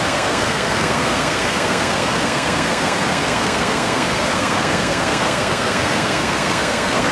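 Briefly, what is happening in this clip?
Rushing whitewater of a river rapid: a steady, unbroken rush of water.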